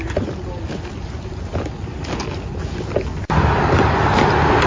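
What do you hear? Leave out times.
Low, steady rumble of stroller wheels rolling over a concrete sidewalk, with wind buffeting the microphone.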